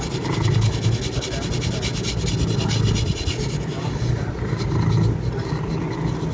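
Wooden back scratcher rasping quickly back and forth through a cat's fur, the strokes busiest in the first half and lighter after that. A low rumble swells and fades underneath every second or two.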